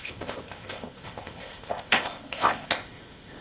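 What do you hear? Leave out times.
White cardstock envelope blank being folded and creased by hand, giving a string of short, crisp paper rustles and taps spread irregularly through.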